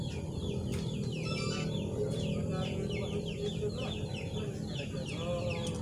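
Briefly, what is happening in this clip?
Chickens calling outside.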